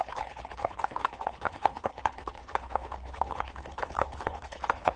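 A bottle of water shaken hard, with a small plastic Disney Doorables figure knocking against its walls over the sloshing water, about five knocks a second. The shaking dissolves the figure's colour-reveal coating.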